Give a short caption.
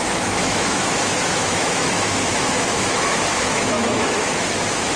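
Steady loud rushing noise, even from low to high pitch, with no separate knocks, barks or other distinct events.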